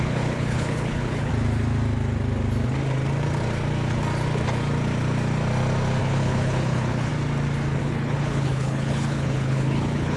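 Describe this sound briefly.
ATV engine running steadily under way.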